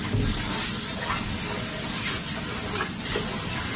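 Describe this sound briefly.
Kitchen tap running into a stainless-steel sink as rice is rinsed in a rice cooker's inner pot, with a few knocks of the pot against the sink.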